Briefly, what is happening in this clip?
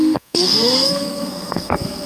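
Electric bicycle hub motor spinning its wheel up under throttle with no load.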